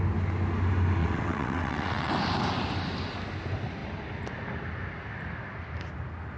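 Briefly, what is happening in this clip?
Steady low outdoor rumble.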